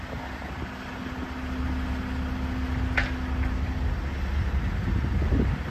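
Crawler excavator's diesel engine working under load, a steady low rumble with a droning tone for the first half, as the bucket dumps dirt into a dump trailer. One short clank about three seconds in.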